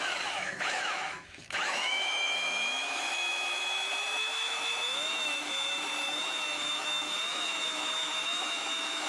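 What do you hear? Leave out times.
Electric drill spinning an adjustable two-stone cylinder hone with 80-grit stones in an oiled bore of a Willys F-head engine block, rough-honing to take off most of the material after boring.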